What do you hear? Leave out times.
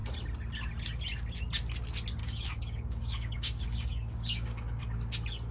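Budgerigars chirping and chattering in many short, high chirps, over a steady low hum.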